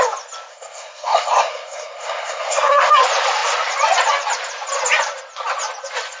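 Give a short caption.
Thin plastic bag crinkling and rustling in irregular bursts as raw shrimp are picked out of it by hand.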